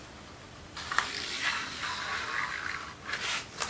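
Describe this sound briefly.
Handling and scraping noises from a paper-covered board.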